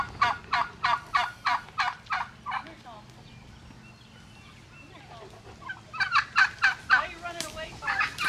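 Domestic turkeys calling in a fast run of sharp, evenly repeated notes, about three or four a second. The calls die away about two and a half seconds in, leaving a few faint scattered calls. A second loud run starts about five and a half seconds in.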